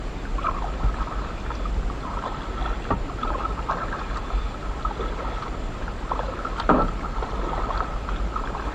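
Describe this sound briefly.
Kayak paddle strokes through calm water: the blades dipping and pulling, with water dripping off them and many small, sharp splashes.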